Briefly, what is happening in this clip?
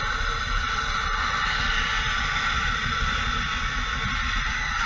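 Zipline trolley pulleys running along the steel cable.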